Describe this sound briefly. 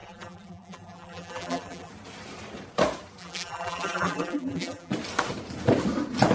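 A long cardboard box is torn open and handled, with irregular rustles, rips and sharp knocks as it is tipped and the steel parts inside shift.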